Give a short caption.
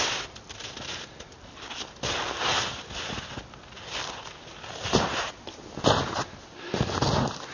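Footsteps crunching through snow, mixed with dry dead spruce twigs cracking and rustling as they are broken off and carried.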